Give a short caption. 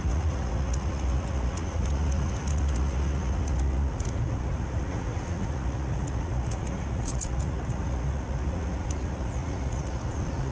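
Steady low rumble of outdoor street traffic.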